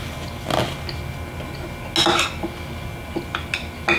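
Utensil clinking against a ceramic bowl and plate: one sharp clink about two seconds in, then a quick run of clinks near the end.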